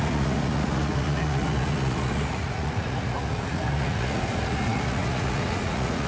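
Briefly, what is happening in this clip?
Off-road 4x4 engines running under load on a muddy slope, the engine note rising and falling with the throttle.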